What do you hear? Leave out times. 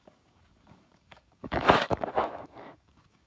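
A sheet of paper handled close to the microphone: faint rustles and small clicks.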